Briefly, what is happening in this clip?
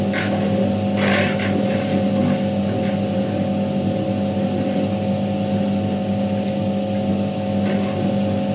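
Światowit M4 impeller washing machine running a wash: a steady hum from its capacitor-run EDA SED-110-4 motor and impeller drive, under the swish of water and clothes churning in the tub.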